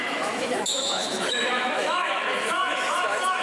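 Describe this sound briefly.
Girls' basketball game in a gymnasium: the ball bouncing on the hardwood floor and sneakers squeaking, under overlapping shouts from players and spectators.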